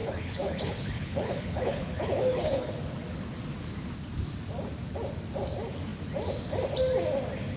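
Barred owl hooting in several runs of short hoots, two of them ending in a longer drawn-out note.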